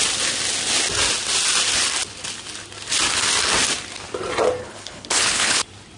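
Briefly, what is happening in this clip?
Paper and cardboard packaging crinkling and rustling in irregular bursts as boxed and folded clothing is handled and lifted out of a cardboard shipping box.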